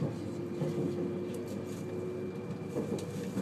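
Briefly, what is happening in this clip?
Inside a 200 series Shinkansen train accelerating: a motor hum rising slowly and steadily in pitch over a rumbling running noise. Short bursts of wheel clatter come through several times.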